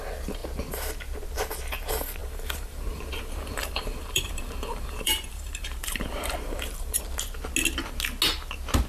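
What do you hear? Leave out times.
Close-up chewing of a home-made meat cutlet and fried potato, with scattered sharp clicks of a fork against the plate.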